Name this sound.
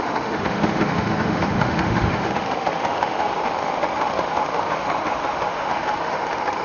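moped engine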